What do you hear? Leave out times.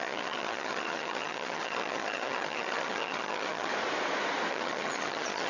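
Shallow river running steadily over a stony bed and around stepping stones, a constant rushing. Faint bird calls come through now and then.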